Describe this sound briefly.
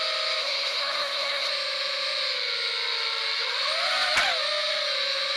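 Brushless motors and propellers of a QAV250 racing quadcopter whining, heard on board, the pitch rising and falling with the throttle.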